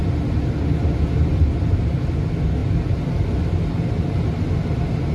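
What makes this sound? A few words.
car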